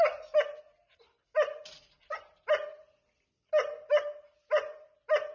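German Shepherd barking: about ten short barks in pairs and short runs with brief pauses. It is the excited barking that the owner puts down to the dogs expecting food.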